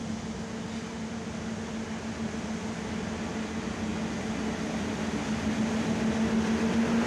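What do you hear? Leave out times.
An EP07 electric locomotive hauling a passenger train approaches and passes underneath, its running noise growing louder.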